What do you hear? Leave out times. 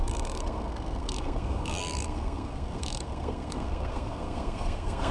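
A spinning reel cranked in short bursts as a lure is retrieved, over a steady low wind rumble.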